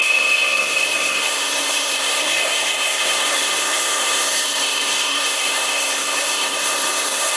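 Laguna 14|BX bandsaw with a half-inch, 18-teeth-per-inch blade running and slowly slicing a thin strip off a laminated hardwood board: a steady whine over an even hiss.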